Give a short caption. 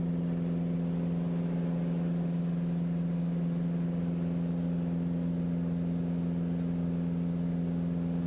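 A single-engine propeller airplane's piston engine and propeller running at steady power in flight, heard from on board as an even, unchanging hum.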